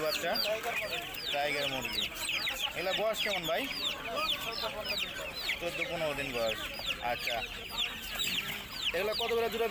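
A caged group of young chicken chicks peeping continuously, with many short, high, downward-sliding calls overlapping.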